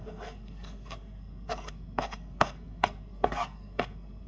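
A wooden spoon scraping diced raw chicken off a plastic chopping board into a non-stick wok: a soft scrape, then a quick run of about ten sharp knocks in the second half.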